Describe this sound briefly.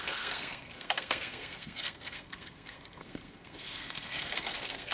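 Tennis string being pulled by hand through a racquet's main strings while a cross is woven.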